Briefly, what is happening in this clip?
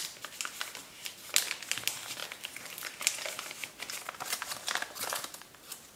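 Sheet of kraft paper being handled and folded: faint, irregular rustling and crinkling, with short crackles as flaps are lifted and creases pressed.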